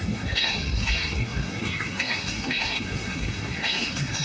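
Freight train boxcars rolling past at close range: a steady rumble of wheels on the rails, with brief high-pitched metallic squeals coming and going several times.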